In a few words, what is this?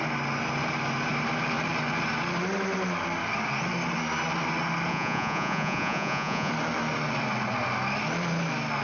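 drone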